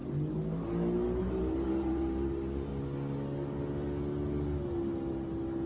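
A boat's outboard motor throttling up, its pitch rising about half a second in, then running steady at speed.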